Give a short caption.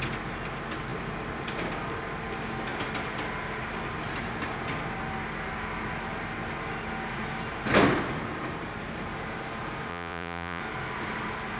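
Diesel trucks running in a freight yard.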